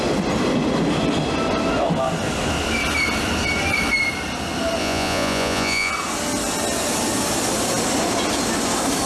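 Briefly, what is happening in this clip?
Hanshin 5700-series local electric train pulling out and running along the platform, its wheels clattering steadily.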